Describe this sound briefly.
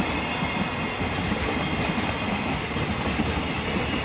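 Long container freight train of flat wagons rolling past at speed, its wheels clattering steadily over the rail joints.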